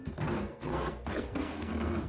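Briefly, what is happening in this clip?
Plastic packing tape being peeled off a cardboard box.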